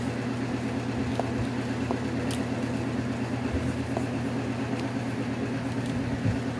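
A steady low mechanical hum throughout, with a few faint, light clicks of a plastic toy stethoscope being handled.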